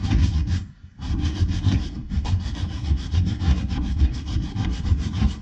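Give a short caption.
Small hand hacksaw cutting through a metric carriage bolt held in a bench vise: rapid back-and-forth strokes of the blade on metal.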